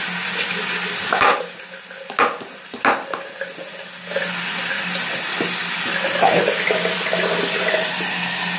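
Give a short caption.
Water swishing in a clear bowl as white slime is kneaded in it.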